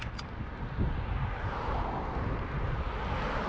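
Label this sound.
wind noise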